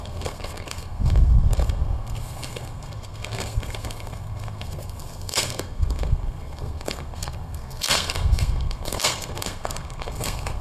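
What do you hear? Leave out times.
Plastic bag crinkling and being torn open by hand, with scattered sharp crackles and a few low bumps from handling.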